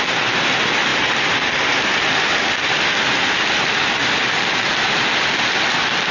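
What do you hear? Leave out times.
Rain falling steadily on a corrugated metal roof, heard from underneath as a dense, even hiss.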